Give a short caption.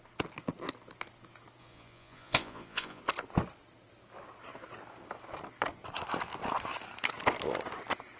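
Hands opening a cardboard retail phone box: a run of sharp clicks and taps as the box and lid are handled.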